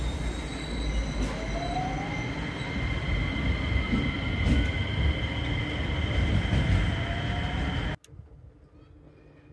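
JR West 227 series 'Red Wing' electric train pulling out of the station: its motor whine rises steadily in pitch as it speeds up, over a low rumble of wheels on rail, with two steady high tones above. The sound cuts off about seven and a half seconds in, leaving faint outdoor background.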